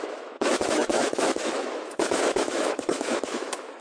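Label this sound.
fireworks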